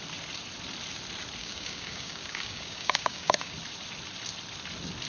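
Heavy summer rain falling steadily on the paved square and rooftops as an even hiss. A quick cluster of three or four sharp taps close by comes a little after three seconds in.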